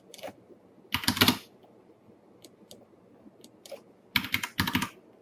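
Computer keyboard typing in short, scattered bursts of keystrokes, the loudest groups about a second in and around four and a half seconds in.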